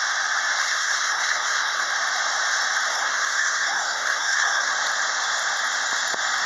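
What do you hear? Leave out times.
Airbus A320-232's twin IAE V2500 turbofan engines running at taxi power as the jet lines up for takeoff.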